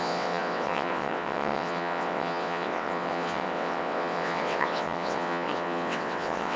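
Steady rush of river water flowing over stones, with one faint click about four and a half seconds in.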